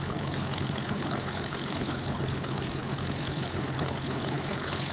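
Supermarine Spitfire Mk XVI's Packard-built Merlin V12 engine idling steadily on the ground, propeller turning.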